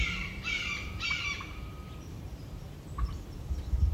Soundscapes > Nature
Red shoulder hawks, turkeys, breezes 08/13/2022
Red shoulder hawks, turkeys, breezes
farmland, breeze, turkey, field-recording